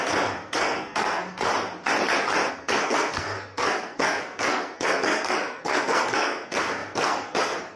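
A group of people clapping their hands together in a steady rhythm, about two to three claps a second, stopping near the end.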